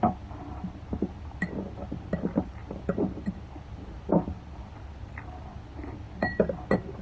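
A metal spoon clinking and scraping against a footed glass bowl, with scattered light taps of utensils on a plate. The sharpest knock comes about four seconds in, and a quick cluster of clinks near the end leaves a brief glassy ring.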